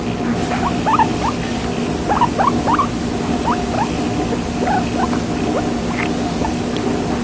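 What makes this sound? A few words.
guinea pig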